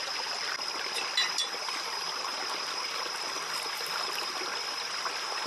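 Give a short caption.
Steady rushing and trickling of a forest stream.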